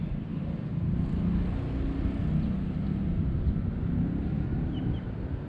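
Low, steady rumble of a motor vehicle engine passing, with wind on the microphone. Two short high chirps sound about four and a half seconds in.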